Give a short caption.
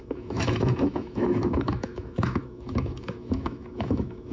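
LEGO plastic pieces being handled and pressed together.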